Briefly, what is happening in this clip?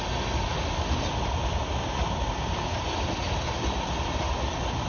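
Empty open-top coal cars rolling past at steady speed: a continuous rumble of steel wheels on the rail, with a few sharp clicks from the wheels and couplings.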